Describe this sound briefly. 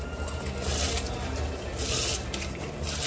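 Water boiling in a pressure cooker, with soaked rice and chana dal poured from a bowl and splashing into it in several noisy swells.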